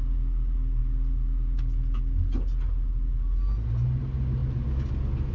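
Class A motorhome's engine and drivetrain rumbling in the cab while driving slowly. A steady low drone grows louder about three and a half seconds in, with a few light clicks along the way.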